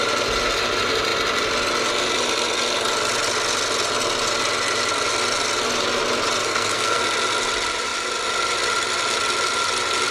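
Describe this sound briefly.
Vertical milling machine running steadily, its spindle turning a spotting drill while holes of a bolt circle are spotted into 4140 steel.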